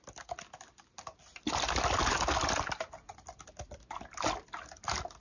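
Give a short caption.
Fast, irregular ASMR tapping and scratching with fingernails on a clear drinking glass.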